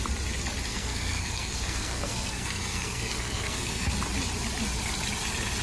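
Steady splashing of a small garden fountain, its jet of water falling back into a stone-edged pond. A single short thump about four seconds in.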